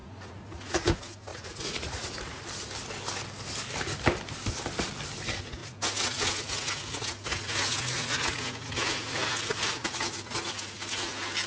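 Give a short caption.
A cardboard shipping box being handled and opened.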